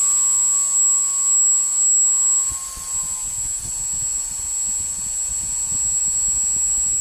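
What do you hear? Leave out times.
Leopard brushless electric motor spinning a propeller on a test bench.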